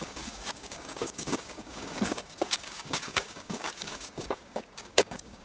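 Irregular handling noises of plastic bags rustling and plastic tubs knocking as studio supplies are moved about, with a few footsteps on a wooden floor. The sharpest knock comes about four and a half seconds in.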